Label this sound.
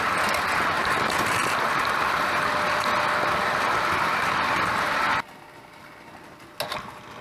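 toy train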